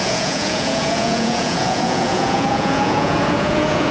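Subway train accelerating along an underground platform: a steady rumble of wheels on the rails under a motor whine that slowly rises in pitch.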